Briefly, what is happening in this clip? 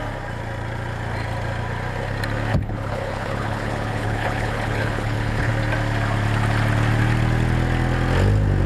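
Willys flat-fender jeep engine running steadily as it drives a dirt trail.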